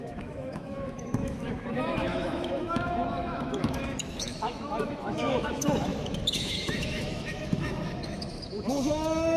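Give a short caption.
Basketball game on a hardwood court: the ball bouncing, with players and coaches shouting, all echoing in a large gymnasium.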